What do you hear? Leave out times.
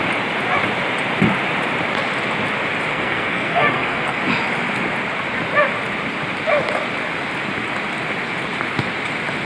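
Steady rush of a flooded river's water.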